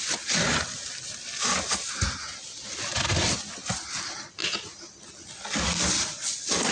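Irregular footsteps scuffing and crunching on grit and debris on a concrete floor, a short gritty scrape every second or so, with rustling from the camera being handled.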